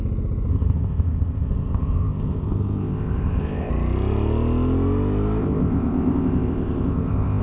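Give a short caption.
Suzuki V-Strom 650's V-twin engine with a Delkevic aftermarket exhaust, accelerating away.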